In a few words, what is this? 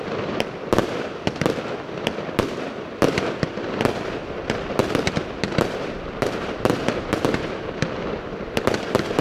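fireworks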